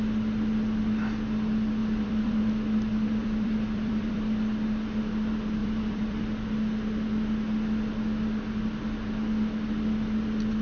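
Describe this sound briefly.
Steady hum of a space heater's fan running, holding one low tone throughout, with a few faint light ticks from small wooden pieces being handled.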